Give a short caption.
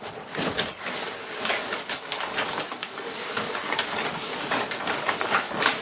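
A paper-wrapped snowboard being slid up and out of a cardboard shipping box: continuous scraping and rustling of cardboard and paper, with many short knocks and scrapes as the board rubs against the box flaps.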